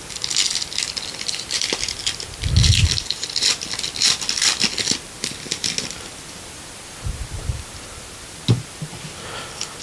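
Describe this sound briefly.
Foil trading-card pack wrappers being torn open and crinkled by hand, in two long spells of crinkling with quieter stretches between, and a few low thumps as the packs and cards are handled.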